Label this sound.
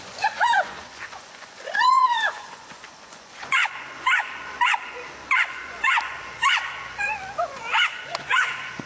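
dog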